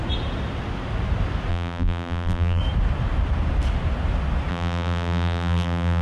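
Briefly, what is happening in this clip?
Outdoor background noise: a steady low rumble.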